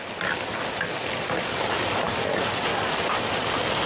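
Fish and herb mixture for Lao larb frying in a pan, a steady sizzle with scattered light clicks of a utensil stirring it.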